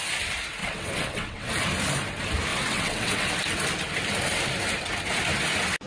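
Rustling and handling noise, with a louder burst of rustling near the end.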